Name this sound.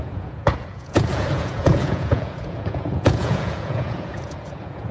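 fireworks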